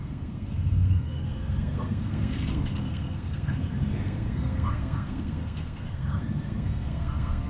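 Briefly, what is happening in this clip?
Inside a 2007 MAN NL313 CNG city bus on the move: the gas engine's low drone and the Voith automatic gearbox.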